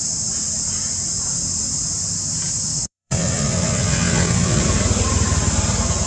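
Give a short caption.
Steady, high-pitched chorus of insects, with a low outdoor rumble beneath it.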